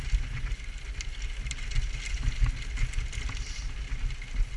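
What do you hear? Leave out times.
Bicycle riding over a rough gravel and cinder railbed: a steady low rumble of tyres on the ground and a rattling frame, broken by a few sharp knocks and clatters over bumps.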